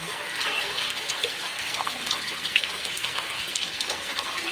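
Steady heavy rain falling on wet ground and puddles, an even hiss with a few faint taps.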